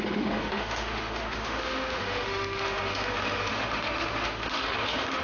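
Kimchi jjigae bubbling at a boil in a pot, with a few sharp clicks about half a second in.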